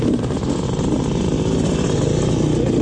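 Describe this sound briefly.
Several dirt bike engines running together at low revs.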